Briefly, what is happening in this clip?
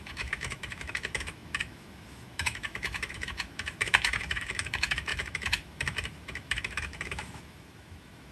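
Typing on an Ajazz AC064 mechanical keyboard with Outemu Silent Lemon switches, XDA PBT keycaps and a neoprene-dampened case.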